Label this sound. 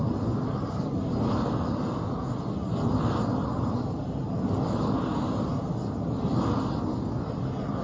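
roofing torch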